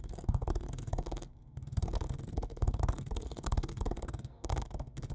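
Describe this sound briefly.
Typing on a laptop keyboard.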